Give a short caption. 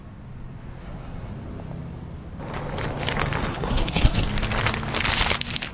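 Paper flyers being ripped off a utility pole and crumpled by hand.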